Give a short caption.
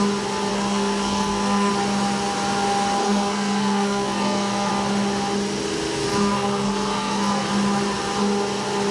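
CNC milling machine's end mill cutting a pocket on a traditional 2.5D racetrack toolpath: steady cutting noise and chip spray with a humming cutting tone.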